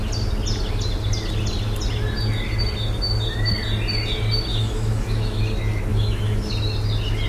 Gelderse Toren Spankeren, Netherlands - Gelderse Toren
mix of 2 Synchronized stereo recordings. 2x spaced omni + telinga parabolic mic.
Birds, Boat, Tractor.